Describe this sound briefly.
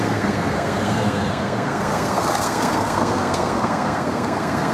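City street traffic: buses and cars driving past with a steady engine and tyre hum.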